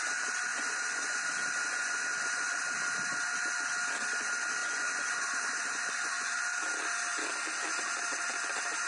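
Electric hand mixer running at one steady speed, a constant motor whine with its beaters whisking in a tall plastic cup.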